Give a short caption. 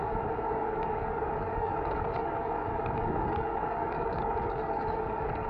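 A ridden vehicle's motor whining as it pulls away from a stop.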